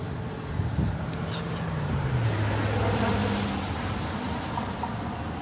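A motor vehicle driving past: road noise swells to a peak about two and a half seconds in and then fades, with a low engine tone that drops in pitch as it goes by.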